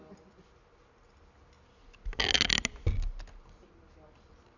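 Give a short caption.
Handling noise on a desk microphone.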